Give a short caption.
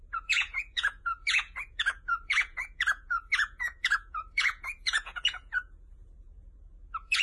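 Cockatiels chirping.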